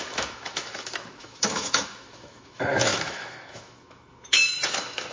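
Rustling and rattling of a food packet being handled and emptied over mixing bowls, in short bursts. About four and a half seconds in there is a sharper clink that rings briefly.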